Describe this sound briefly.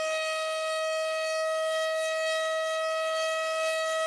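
Federal Signal STH 10B outdoor warning siren sounding its steady Alert signal.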